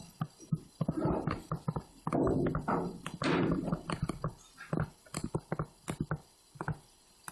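Pen stylus tapping and scratching on a tablet screen as block letters are handwritten: many light, irregular taps with short scraping strokes between them.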